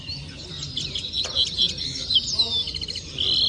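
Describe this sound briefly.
Caged songbirds singing: quick high chirps and trilled phrases.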